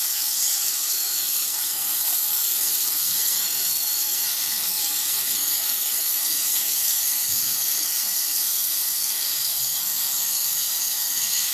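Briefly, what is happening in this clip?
CNC gantry plasma torch cutting metal plate, a loud, steady hiss of the plasma arc.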